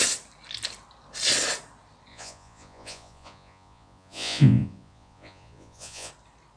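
A person eating a mouthful of soft rice and greens close to the microphone: chewing clicks and several loud breathy mouth-and-nose bursts, one near the start, one about one and a half seconds in and one about four and a half seconds in, where a short low hummed 'mm' falls in pitch.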